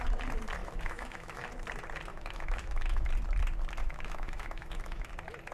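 Spectators applauding the end of a tennis match: scattered hand clapping from a small crowd.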